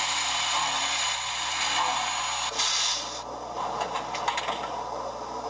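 Recorded station ambience played through a model locomotive's onboard sound system: a steady background rush, a short sharp hiss about two and a half seconds in, then a run of light clicks and clatter.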